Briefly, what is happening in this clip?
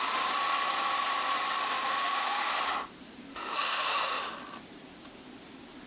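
Cordless drill spinning a screw eye into a carved wooden lure body.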